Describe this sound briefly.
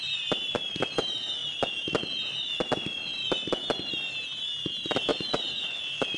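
A firework battery firing a long, unbroken run of whistling shots.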